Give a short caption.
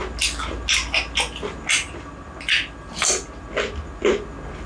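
Close-miked mouth sounds of someone eating rice, curry and carrot by hand: wet chewing, lip smacks and finger-licking clicks, many sharp clicks at irregular intervals.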